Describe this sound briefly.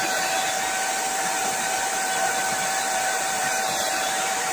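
Hand-held hair dryer running steadily close to the hair: a rush of air with a steady whine.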